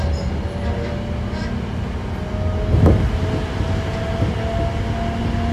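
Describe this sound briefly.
Hankyu 1000 series electric train running, its Toshiba permanent-magnet synchronous traction motors and inverter giving a whine that rises slowly in pitch as the train gains speed, over steady wheel-on-rail rumble and clicking rail joints.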